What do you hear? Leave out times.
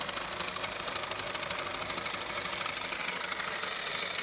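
Motor-driven cast-iron meat grinder running steadily.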